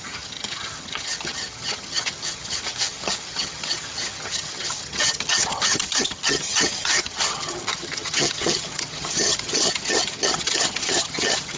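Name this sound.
knife scraping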